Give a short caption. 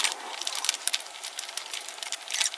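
Car wiring loom being fed through the bulkhead grommet by hand: a continuous run of plastic rustling, rubbing and small clicks from the taped wires and plug connectors.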